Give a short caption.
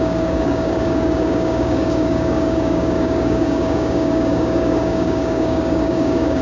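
Steady background hum of a shop interior, with a faint constant high tone and no distinct events.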